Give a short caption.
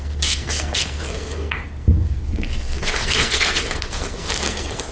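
Crinkling and rustling as gloved hands handle paper tissue and small items, with many light clicks and taps.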